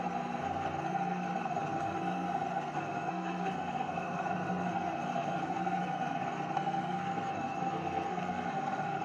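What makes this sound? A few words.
drill press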